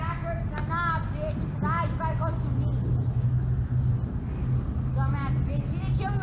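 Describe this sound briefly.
A woman's raised, high-pitched voice talking to herself in short phrases, heard at a distance, over a steady low hum of road traffic.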